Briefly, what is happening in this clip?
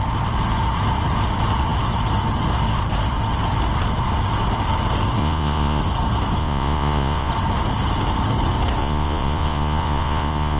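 Steady wind rush and road noise on a bicycle-mounted action camera at racing speed, with a thin steady whine running through it.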